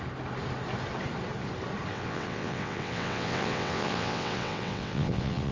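Ocean surf washing through a gap in the rocks into a shallow tidal pool, a steady rush of foaming water that swells about three seconds in as a wave surges through. Wind buffets the microphone, with a couple of brief low thumps near the end.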